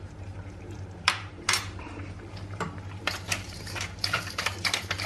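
Two sharp clinks about a second in, then a hand pepper mill grinding over a pan of cream sauce from about three seconds in, a rapid run of small clicks.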